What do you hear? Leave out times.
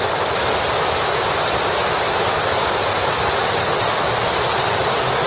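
Steady, even hiss of outdoor background noise, with a few faint, short, high chirps scattered through it.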